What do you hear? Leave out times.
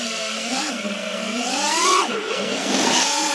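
FPV freestyle quadcopter's brushless motors and propellers whining, the pitch swooping up and down again and again with the throttle, heard through the Caddx Walnut action camera's own microphone on the drone.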